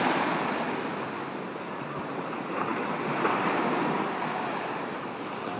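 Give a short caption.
Small ocean waves breaking and washing up a sandy beach.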